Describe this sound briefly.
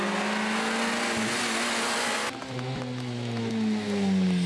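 Peugeot 106 rally car's 1600 cc four-cylinder engine running hard, its pitch climbing and dropping over and over as the car accelerates, changes gear and slows. The sound jumps abruptly a few times.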